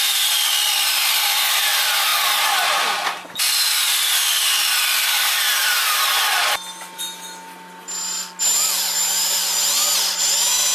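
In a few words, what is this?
cordless drill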